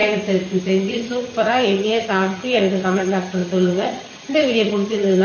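A woman speaking continuously, with a steady high-pitched whine underneath.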